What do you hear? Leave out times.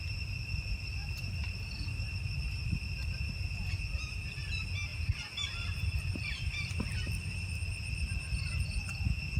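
Steady high-pitched insect drone, one tone with a fainter overtone, over a low rumble.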